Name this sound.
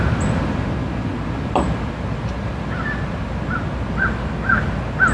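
bird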